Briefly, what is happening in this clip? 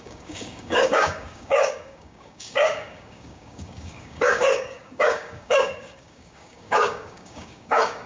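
Young dogs barking during rough play: short, sharp barks at irregular intervals, some single and some in quick pairs or threes.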